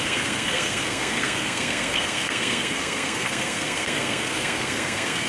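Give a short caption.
Steady hiss of water, rain-like and even.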